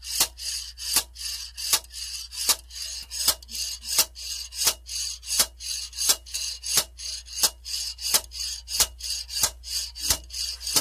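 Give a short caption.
Hydraulic lifter being worked up and down in its bore in a small-block V8 engine block with a lifter puller tool.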